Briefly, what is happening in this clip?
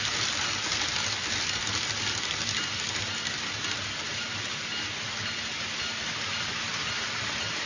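Model trains running on a layout's track: a steady rushing noise of small wheels on rails and little motors.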